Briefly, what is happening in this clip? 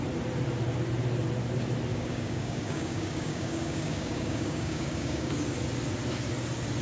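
A steady low mechanical hum with several constant pitches under a noisy wash, as from a running motor.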